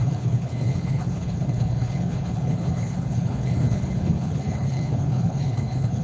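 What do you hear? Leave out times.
Truck engine running steadily under way, heard from inside the cab with road noise. A faint high beep repeats evenly through much of it.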